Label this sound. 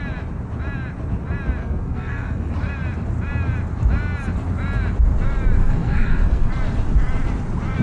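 steam railcar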